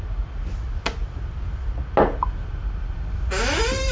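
A glass tumbler set down on a wooden desk: a faint click about a second in, then one sharp knock a little past two seconds, over a steady low room hum. A short voiced sound follows near the end.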